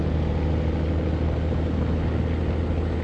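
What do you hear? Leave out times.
Caterpillar diesel engine of a Peterbilt 362 cabover truck running steadily under load on the road.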